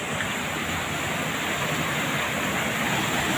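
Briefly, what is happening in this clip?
Water rushing steadily over a small waterfall and rocky stream cascades into a pool, a continuous splashing hiss that swells and eases a little.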